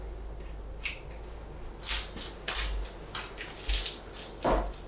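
A string of short rustles, scrapes and clicks from small parts being handled with gloved hands, with one sharper knock near the end.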